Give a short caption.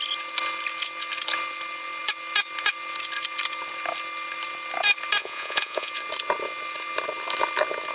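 Pneumatic rivet gun firing many short bursts as solid rivets are set in aluminium stabilizer skins and stringers, with tool clicks and clatter between, the audio sped up with the footage. A steady high hum runs underneath.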